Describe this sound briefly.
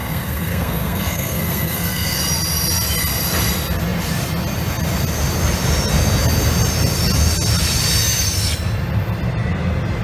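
Train rolling past with its steel wheels squealing against the rails: several high-pitched squeals held together over a steady low rumble.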